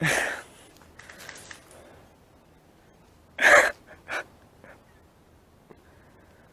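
A few sharp, noisy breaths close to the microphone: a strong one near the start and another just before the middle, each followed by smaller puffs, with a light click near the end.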